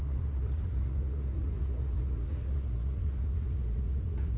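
A vehicle engine idling: a steady, even low rumble.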